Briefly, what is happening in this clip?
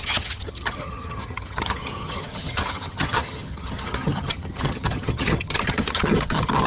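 Termite-damaged wooden boards being pulled apart and handled over a pile of scrap lumber.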